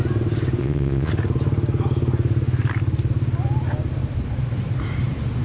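An engine running steadily, a low even hum with a fast pulse, with a few short high-pitched chirping calls over it.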